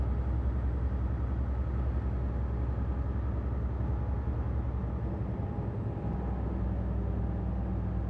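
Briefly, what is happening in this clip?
Truck engine and tyre noise heard inside the cab at highway speed, a steady low drone.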